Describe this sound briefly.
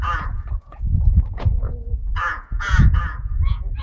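Crows cawing.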